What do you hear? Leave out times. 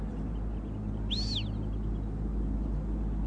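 A handler's sheepdog whistle giving commands to a working dog: short, high whistles that rise and fall in pitch.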